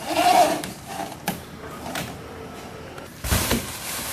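Handling noises of fishing rods being packed into a bass boat's rod locker: light knocks and a click. About three and a half seconds in comes a sudden louder thump, followed by the crinkling of a plastic bag.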